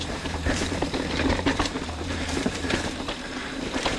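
Mountain bike rolling over a rough dirt trail: irregular clicks, knocks and rattles over the noise of the tyres.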